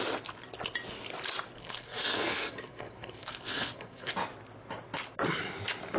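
Close-miked chewing and slurping of spicy stir-fried noodles wrapped in salted seaweed: irregular wet mouth smacks, crunches and clicks, with a longer slurp a couple of seconds in.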